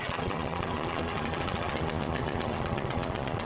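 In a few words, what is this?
wood chipper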